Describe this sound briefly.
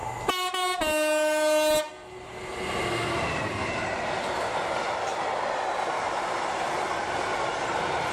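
A container freight train runs past at speed with wheels clattering over the rail joints.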